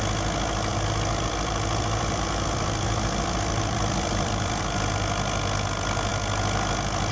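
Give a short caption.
New Holland Fiat 640 diesel tractor engine running steadily under load, driving a wheat thresher off its power take-off, with the thresher turning over continuously.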